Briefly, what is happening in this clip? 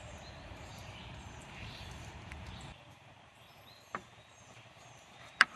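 Metal sardine tins knocking and tapping against a wooden board as the fish is shaken and scraped out. Scattered sharp clicks, with two bursts of rapid taps.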